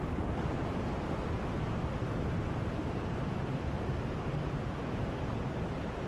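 Steady rushing noise of a waterfall, even and unbroken.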